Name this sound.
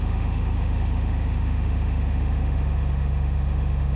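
truck engine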